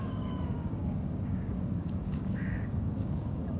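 An animal's single long cry, starting at once and falling slowly in pitch over about a second and a half, with a short faint call about two and a half seconds in. Underneath runs a steady low background rumble with a thin high whine.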